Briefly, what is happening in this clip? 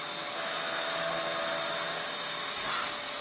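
CNC milling machine working an aluminium part.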